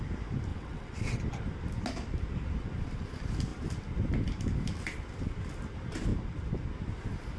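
Kitchen knife slitting the packing tape along the seam of a cardboard box: a few short, sharp scratching cuts, over a steady low rumble.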